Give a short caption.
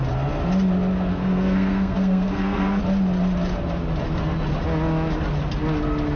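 Rally car engine heard from inside the cabin at full stage pace, its note climbing under acceleration and dropping back at gear changes and braking, over loud road and tyre noise.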